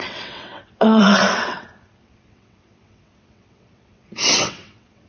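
A woman crying: a breath in, then a loud sighing sob with a brief catch of voice, and after a pause of a couple of seconds a short, sharp sniffing breath.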